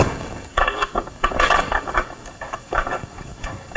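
Light metallic clicks and clinks of bolts being handled and started by hand into a bellhousing on an LS engine block, with one sharper clink about one and a half seconds in.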